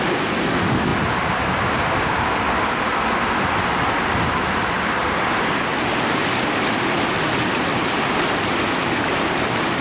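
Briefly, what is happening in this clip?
Steady rushing of river water.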